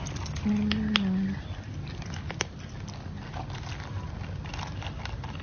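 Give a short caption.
A group of cats crunching dry kibble: a scatter of sharp, irregular crunches and clicks.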